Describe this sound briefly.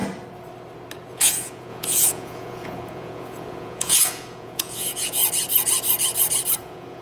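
Hand file scraping across the trimmed base of a rifle's rear sight clamped in a bench vise, squaring it up and rounding an edge.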